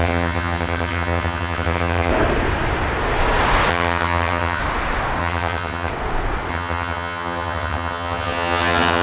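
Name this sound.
jet airliner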